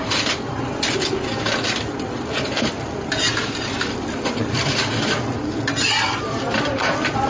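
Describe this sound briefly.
Kulchas sizzling in butter on a hot tawa griddle, with a metal spatula repeatedly scraping and clinking against the pan as they are turned and pressed. The clicks come at uneven intervals.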